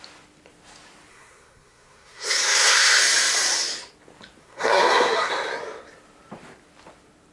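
Two long, heavy breaths from a man, each lasting over a second, the first starting about two and a half seconds in and the second about a second after it ends, over a faint steady hum.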